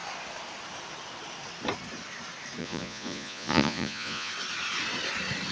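Model train running on its track, a steady whirring hiss, with a few short knocks about one and a half and three and a half seconds in. The one about three and a half seconds in is the loudest.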